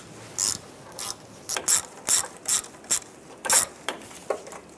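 Ratchet with an 8 mm socket backing out the bolt that holds the power steering lines to the steering rack: the pawl clicks in short bursts at uneven intervals.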